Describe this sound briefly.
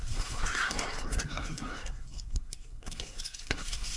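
Climbing gear clinking and jingling on a climber's harness, with scattered sharp clicks and scuffs of hands and shoes on sandstone.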